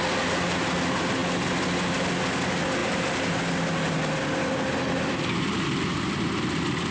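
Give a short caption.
Rice combine harvester running steadily, its diesel engine and threshing machinery together.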